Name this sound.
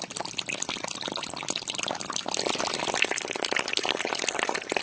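water spray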